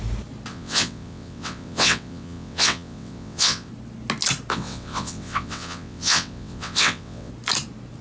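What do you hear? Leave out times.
Slime being poked and pressed by hand.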